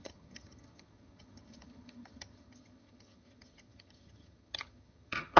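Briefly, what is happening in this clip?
Small metal faucet parts and a screwdriver clicking and tapping as a kitchen faucet's spray head is handled and screwed back together.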